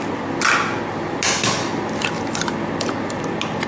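A raw egg cracked against a stainless steel mixing bowl and broken open: a sharp crack about two-thirds of a second in, then two quick clicks of shell around a second and a half.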